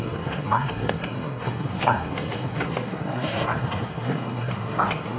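Close-miked chewing of a mouthful of spicy braised monkfish and rice: soft, wet mouth sounds with small clicks and a smack about every second and a half.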